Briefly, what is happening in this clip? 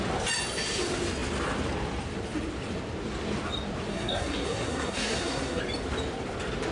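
Boxcars of a freight train rolling past close by: a steady rumble of steel wheels on rail.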